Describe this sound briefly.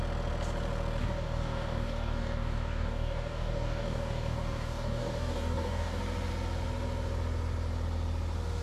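Diesel engine running steadily under a Cat 303.5 mini excavator at work, a deep rumble with a whine that shifts slightly in pitch.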